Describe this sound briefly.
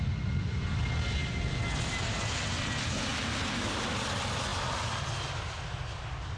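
Boeing 737-800's CFM56-7B turbofan engines at takeoff thrust.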